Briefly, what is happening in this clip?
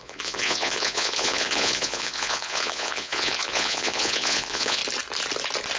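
Clear plastic candy bag crinkling as gloved hands open it and handle the strawberry-shaped marshmallows inside. There are a few short rustles first.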